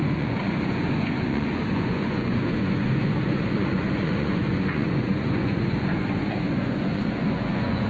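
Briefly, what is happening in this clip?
Diesel engine of a JCB backhoe loader running steadily while its arm digs in the river channel.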